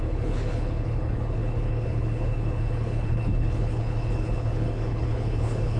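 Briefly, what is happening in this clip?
A ship's engine and machinery running: a steady low drone with a faint, constant high-pitched whine over it.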